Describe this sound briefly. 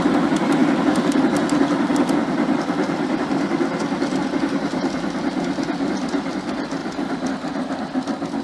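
A G-scale Bachmann 'Annie' model steam locomotive and its box cars rolling along the garden railroad track, making a steady running and rolling noise that swells and dips in loudness.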